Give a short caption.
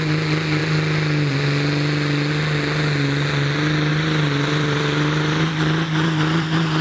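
Pulling tractor's turbocharged diesel engine held at steady high revs under full load during a pull, its pitch dipping slightly now and then.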